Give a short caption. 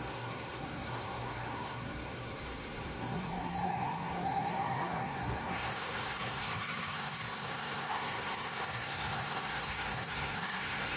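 Haas EC-400PP horizontal machining center running through a pallet index and change.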